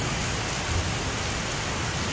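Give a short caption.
Heavy thunderstorm downpour, the rain hissing steadily.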